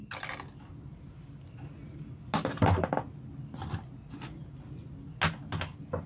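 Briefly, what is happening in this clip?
Plastic wrapping of a phone charger rustling and clicking as hands pull it off, in short bursts.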